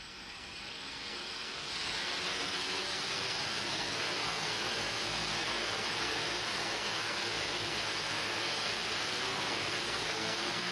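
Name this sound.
hexacopter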